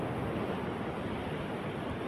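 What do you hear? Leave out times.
Large, fast-flowing river rushing and its waves washing against a sandy bank: a steady, loud rush of water.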